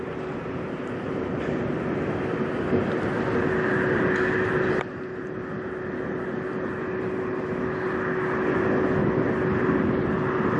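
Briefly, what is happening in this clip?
Semi truck's diesel engine running as the truck rolls slowly past, with one steady hum held throughout.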